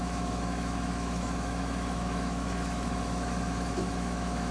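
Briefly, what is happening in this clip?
Yanmar compact tractor's diesel engine running at a steady speed while driving, a loud, even sound with no change in pitch.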